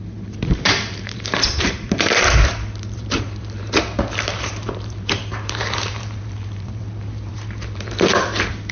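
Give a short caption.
Hands squeezing and kneading a large sticky slime mixed with foam beads (floam): irregular wet clicks, pops and crackles, often in quick clusters with short pauses between them.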